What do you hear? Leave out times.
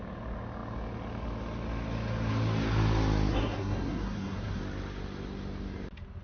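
An engine passing by.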